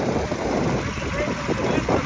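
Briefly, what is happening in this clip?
Small mini bike engines running, with people talking.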